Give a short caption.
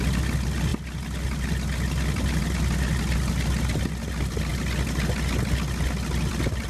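Wright R-1820 Cyclone nine-cylinder radial engine of a T-28C Trojan running steadily at low taxi power, heard from inside the open cockpit as a deep, even rumble.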